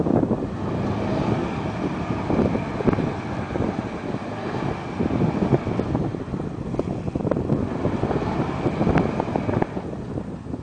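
Alvis Stalwart 6x6 amphibious truck's engine running hard under load as the stuck truck tries to drive out of deep mud, with a whine rising over it twice. Wind buffets the microphone.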